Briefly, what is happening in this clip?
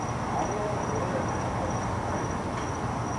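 Cricket chirping steadily, a high note pulsing evenly, over a steady low hum and background hiss.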